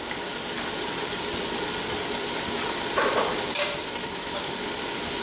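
Sautéed vegetables, drained Rotel tomatoes and condensed cream of chicken soup sizzling in a stockpot on the stove, a steady hiss. Two short knocks sound over it, one about four seconds in and one near the end.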